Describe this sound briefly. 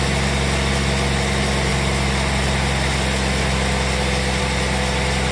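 Band sawmill running, its blade sawing lengthwise through a large teak log, with steady motor hum and cutting noise.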